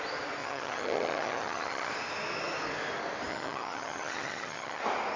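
Several electric off-road RC cars racing, their motors whining and gliding up and down in pitch with the throttle over a steady hiss. It swells louder about a second in and again near the end.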